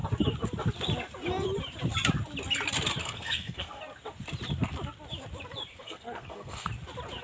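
A flock of chickens clucking and calling as they feed, many short overlapping calls at once.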